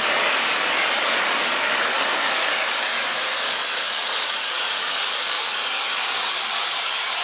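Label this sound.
steam locomotive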